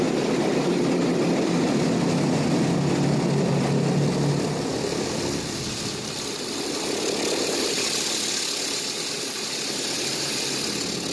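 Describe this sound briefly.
High-pressure water jets of a touch-free automatic car wash blasting the car, heard from inside the cabin: a loud hiss and drumming of water on the glass and body that swells and fades as the spray gantry moves over the car.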